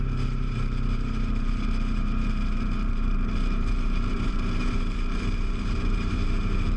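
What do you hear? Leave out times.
BMW R 1200 GS Adventure's boxer-twin engine accelerating up through the gears.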